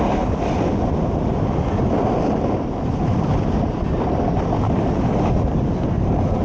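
Wind buffeting a GoPro's microphone on a fast run down a snow slope, with the hiss of sliding over the snow: a steady, loud rushing noise.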